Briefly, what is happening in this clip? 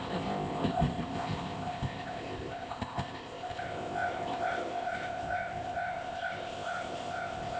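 Japanese railway level-crossing alarm ringing continuously as a steady repeated ding.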